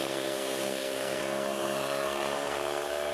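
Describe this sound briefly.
Homelite 240 40 cc two-stroke chainsaw engine driving a converted stand-up scooter through a chain and jackshaft, running at high revs as a steady drone.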